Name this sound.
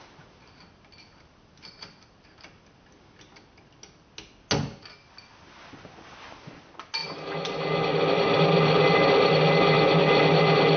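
drill press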